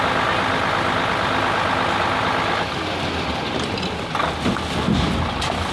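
Skip loader truck's engine running steadily while its hydraulic arms handle a steel skip container, with a few knocks in the second half and a heavier thump about five seconds in.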